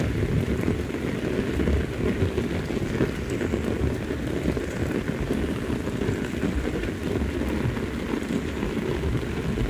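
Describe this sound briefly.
Heavy rain falling steadily on the ground and the surroundings.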